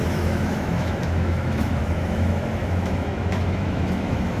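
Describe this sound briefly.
Road traffic: a steady low engine rumble with a constant hum.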